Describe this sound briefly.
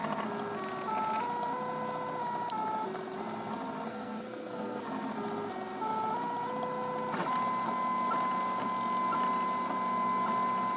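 RepRap 3D printer's stepper motors whining as the print head moves.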